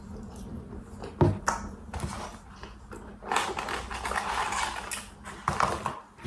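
Eating french fries close to the microphone, then a paperboard fries carton rustling and crinkling for a couple of seconds as it is handled, with a few sharp clicks and taps, the loudest about one and a half seconds in.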